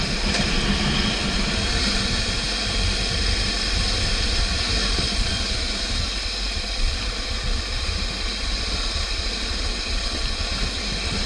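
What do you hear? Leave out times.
Steady, even hiss of wind and road noise from a motorcycle riding a gravel road, with no distinct engine note.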